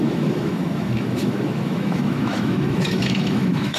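A steady low rumble of background noise, with a few faint clicks about three seconds in.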